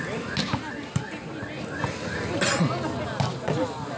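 A volleyball being struck by players' hands and forearms during a rally: a string of sharp slaps, about six in four seconds, the loudest about two and a half seconds in.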